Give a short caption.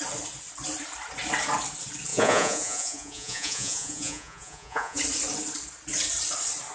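Water running from a tap in an uneven hissing stream, with a couple of short pauses.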